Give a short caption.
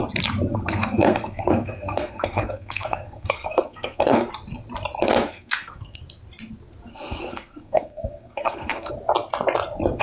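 Close-miked chewing and biting of fried chicken eaten by hand.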